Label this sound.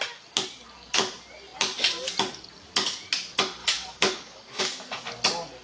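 hammer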